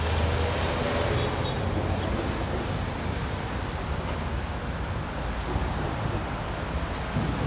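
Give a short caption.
Street traffic with trucks passing close by.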